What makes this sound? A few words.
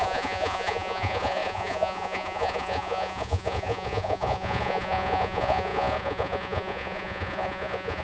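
aircraft engine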